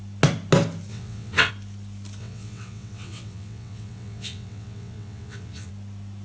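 Three sharp plastic clicks as the flip-top cap of a squeeze bottle of sauce is snapped open, followed by a few faint handling ticks, over a steady low hum.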